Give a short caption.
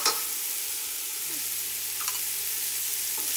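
Onion, ginger and garlic sizzling steadily in hot oil in a stainless steel pot.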